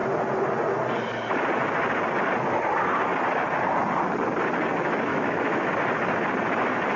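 Rocket engine roar: a loud, steady noise that shifts abruptly about a second in.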